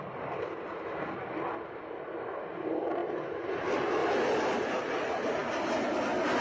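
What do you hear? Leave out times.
Jet noise of a Lockheed Martin F-22 Raptor's twin Pratt & Whitney F119 turbofans as it flies a low display pass.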